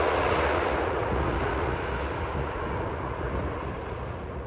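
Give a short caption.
Airbus A340-300's four CFM56 jet engines running loud during the landing rollout just after touchdown.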